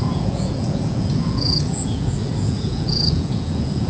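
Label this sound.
insect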